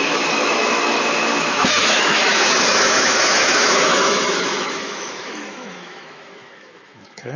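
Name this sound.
vacuum cleaner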